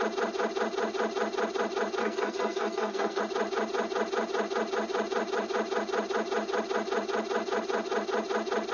Rough Car Motor
I sound of an old car in need of repair